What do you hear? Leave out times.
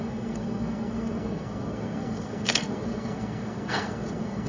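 Steady low room hum with faint scratching of a hand instrument on dental stone.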